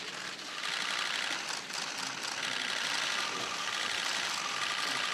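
Many press cameras' shutters clicking rapidly and continuously, a dense overlapping clatter throughout.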